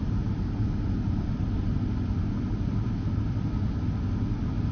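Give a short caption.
Boeing 767-300's twin turbofan engines idling, a steady low rumble heard inside the cabin as the jet holds on the runway awaiting takeoff clearance, with a faint steady high tone above it.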